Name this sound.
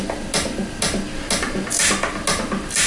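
clock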